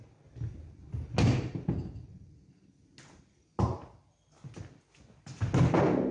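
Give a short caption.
Nine-pin bowling throw: knocks and a thud with a rolling rumble as the ball goes down the lane.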